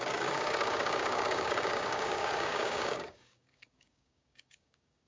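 Sewing machine running at speed for about three seconds, then stopping. A few faint clicks follow.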